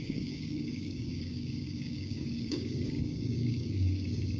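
Hot dogs frying in oil in a pan, a steady light sizzle. Two sharp clicks cut through it, one just after the start and one about two and a half seconds in.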